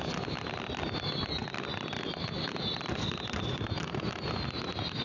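Fireworks display: sharp bangs of bursting shells at irregular intervals, roughly one or two a second, over a continuous dense noise of the show.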